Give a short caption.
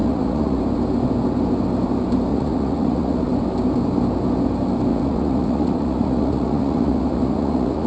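TIG welding arc burning steadily on a steel angle-iron edge joint: an even, unbroken hum with no crackle or spatter.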